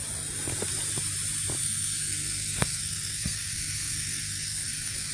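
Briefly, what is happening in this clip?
Steady hiss of air flowing through a pond aeration system's air manifold and airline tubing, over a faint low hum.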